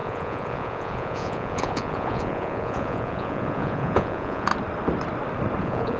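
Corn fritters frying in hot oil in a wok: a steady sizzle, with a few light clicks of a spatula against the pan as oil is spooned over them.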